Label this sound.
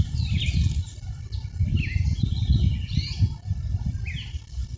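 bird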